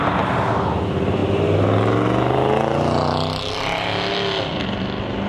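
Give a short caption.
A classic pickup truck's engine approaching and driving past on a road.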